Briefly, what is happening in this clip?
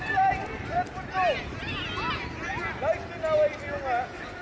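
Children's high-pitched voices shouting and calling out across a football pitch, in short bursts one after another, over low wind rumble on the microphone.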